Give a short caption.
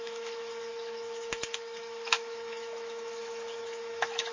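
Clamps being fitted and tightened on a glued-up guitar neck blank: scattered clicks and knocks of clamp parts against wood, over a steady hum.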